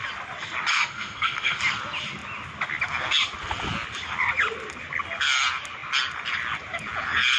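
A flock of parakeets calling all at once: a dense chatter of overlapping squawks, with a louder harsh screech about every two seconds.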